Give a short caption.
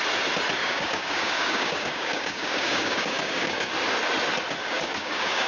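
ChS7 electric locomotive and its passenger train passing at speed close by: a steady rush of the carriages with a rapid clickety-clack of wheels over rail joints.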